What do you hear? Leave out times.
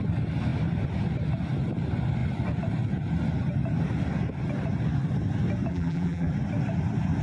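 Passenger ship KM Ciremai manoeuvring close in: a steady low rumble of its engines and propellers mixed with the rush of water churned along the hull.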